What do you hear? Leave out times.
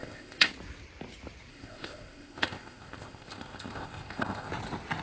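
Trekking pole tips striking bare sandstone.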